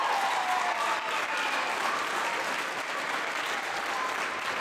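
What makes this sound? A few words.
applause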